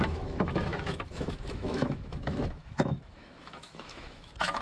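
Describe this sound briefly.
Footsteps crunching on beach pebbles and an inflatable boat being handled.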